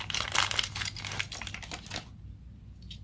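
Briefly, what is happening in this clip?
Cardboard packaging and a thin plastic bag crinkling and tearing by hand as a small die-cast toy car is unwrapped, in rustling bursts.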